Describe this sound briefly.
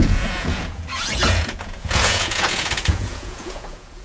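Rattling and sliding noises in an old elevator car, coming in several bursts.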